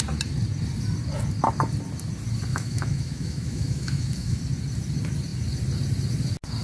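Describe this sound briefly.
Crickets chirping steadily in a fast, even pulse.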